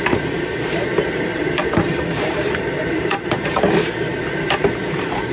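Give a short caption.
A metal ladle stirring thick pea curry in a large aluminium cooking pot, scraping and knocking against the pot at irregular moments, over a steady rumbling background.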